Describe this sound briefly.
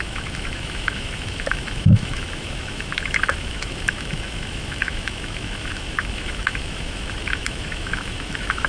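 Underwater reef ambience recorded through a camera's waterproof housing: a steady muffled hiss with scattered sharp clicks and a few low knocks.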